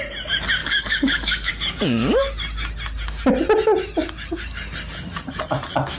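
A man laughing in short, broken bursts of giggles and snickers, loudest about halfway through.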